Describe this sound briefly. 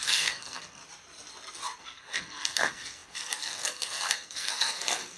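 Latex modelling balloons squeaking and rubbing against each other as they are twisted and locked together by hand, with a few sharp squeaks.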